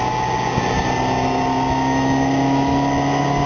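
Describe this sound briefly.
Pickup racing truck's engine at racing load, heard from inside the cabin.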